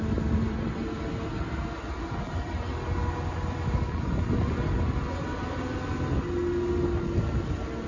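Steady engine and road rumble from inside a moving bus, with a few short steady engine tones rising and falling over it.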